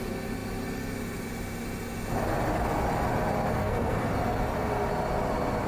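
Mazak VTC-300C vertical machining center running its demo program: a steady machine hum, joined about two seconds in by a louder, noisier running sound that carries on.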